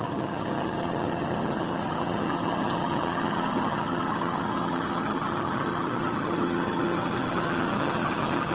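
Vehicle engine idling: a steady low hum over a constant hiss.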